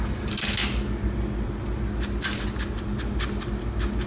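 Spice shaker being shaken over food, its contents rattling in a few short bursts.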